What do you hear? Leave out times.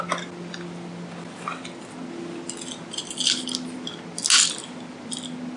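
Handling noise: small clicks, rustles and crackles as hands fiddle with a metal ring close to a clip-on microphone.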